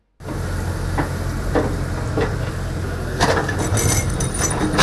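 Excavator engine running steadily with a low rumble, with several knocks and clanks from its bucket digging in a water-filled drain; the sound starts suddenly nearly half a second in.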